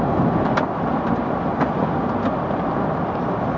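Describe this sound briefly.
Road noise inside a car cruising on a highway: a steady rush of tyre and wind noise, with a few short, sharp clicks scattered through it.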